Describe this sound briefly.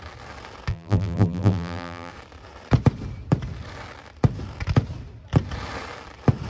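Pyrotechnic display.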